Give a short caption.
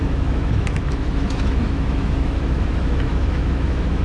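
Steady machine hum with a constant low drone inside a mobile grooming van, typical of the van's air conditioning running.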